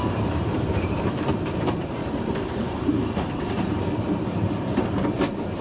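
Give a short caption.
Narrow-gauge railway coach running along the track at a steady speed: a continuous rumble of wheels and running gear, with frequent clicks of the wheels over rail joints.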